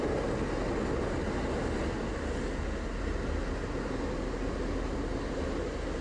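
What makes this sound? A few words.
train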